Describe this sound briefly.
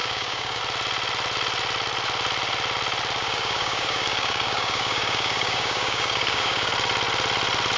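Yanmar TC14 walk-behind tractor's single-cylinder diesel engine running steadily as it works the soil, growing louder as it comes closer.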